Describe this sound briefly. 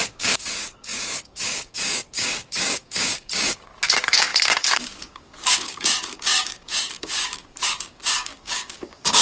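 Short, quickly repeated hisses of an aerosol spray can laying primer on a metal lamp housing. These give way to wet sanding of the painted metal with sandpaper: strokes.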